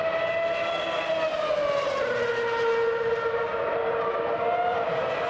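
Formula 1 cars' 2.4-litre V8 engines screaming at high revs around the circuit, one continuous high-pitched whine. The pitch drops about one and a half seconds in, then climbs a little and falls again near the end.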